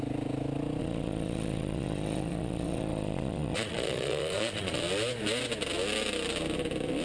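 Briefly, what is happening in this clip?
Dirt bike engine running under load on a muddy climb, its pitch rising and falling with the throttle.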